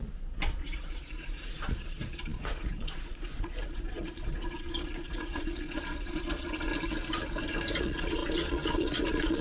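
Water rushing through a railway passenger car's water supply pipework after a closed shut-off valve is opened: a steady hiss with a low hum that grows louder toward the end. A sharp click about half a second in.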